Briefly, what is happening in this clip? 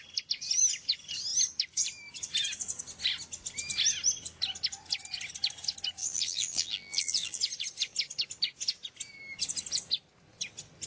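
Bird-lure recording of ciblek (bar-winged prinia) and sunbird calls: rapid, high, sharp chirps repeated over and over.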